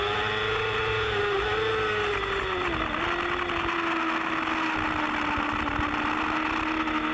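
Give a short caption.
Yamaha YZF-R6 inline-four engine at high revs, heard from an onboard camera at speed with wind rushing over the microphone.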